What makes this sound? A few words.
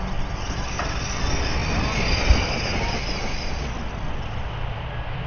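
RC car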